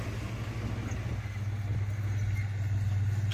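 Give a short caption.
Heavy diesel earthmoving machinery running steadily under load, with a few sharp metallic clanks.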